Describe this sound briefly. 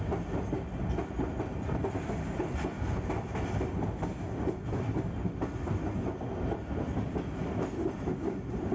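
PHA-20 diesel-electric locomotive running at speed, heard from the cab: a loud steady rumble of engine and running gear with irregular clattering of wheels over the track.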